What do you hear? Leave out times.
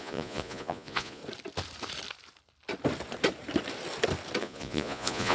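Footsteps crunching and rustling along a woodland trail: irregular, crackling steps.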